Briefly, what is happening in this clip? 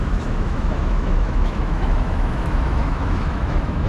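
Steady city street noise: a continuous low traffic rumble with a background hiss and a few faint clicks.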